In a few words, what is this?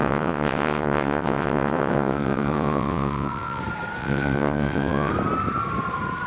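police siren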